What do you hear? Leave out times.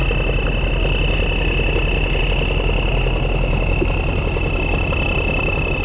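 Small boat engine idling steadily, with a steady high-pitched tone over it and a few faint clicks.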